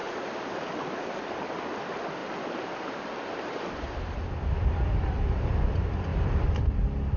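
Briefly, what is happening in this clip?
River water rushing over rocks as a steady wash.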